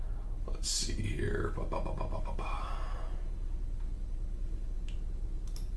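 Low, muttered speech under the breath for a couple of seconds, followed by a few light clicks of plastic graded-card cases being handled.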